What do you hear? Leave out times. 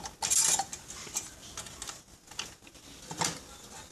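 Sharp clicks and short rattles of hard plastic and metal parts being handled on an HP LaserJet 4 printer's exit assembly as its small metal tab is unhooked.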